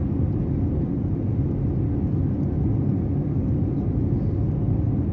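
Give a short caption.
Cabin noise of an Airbus A320neo climbing just after takeoff: the engines and rushing air make a steady, loud, deep rumble, heard from a window seat inside the cabin, with a faint steady whine above it.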